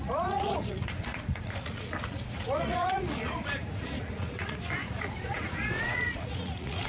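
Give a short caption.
High-pitched voices shouting across a youth baseball field.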